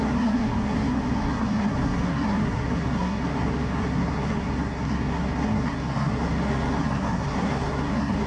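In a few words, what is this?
aircraft engine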